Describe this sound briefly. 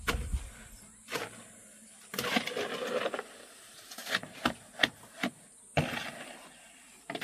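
Irregular knocks and clicks with several short scraping passes, as of hand work with stones and tools on rock and earth; the longest scrape.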